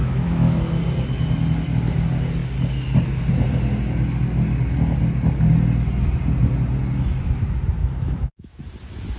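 A steady low engine rumble with a hum, cutting off abruptly near the end.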